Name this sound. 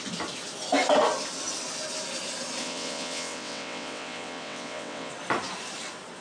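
water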